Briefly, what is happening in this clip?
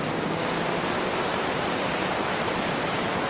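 Motorcycle engine under way with heavy wind rushing over the microphone.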